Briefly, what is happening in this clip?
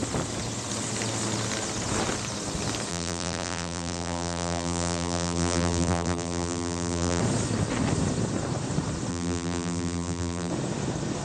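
Mi-8 military transport helicopter flying low overhead, its main rotor and twin turboshaft engines running with a steady dense noise and a low hum.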